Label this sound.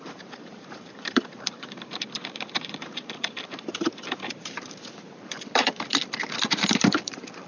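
metal parts handling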